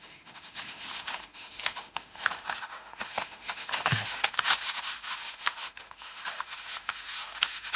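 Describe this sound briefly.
Packaging crinkling and rustling as it is handled, with many small irregular clicks and crackles.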